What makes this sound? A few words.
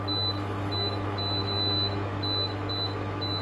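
kitchen appliance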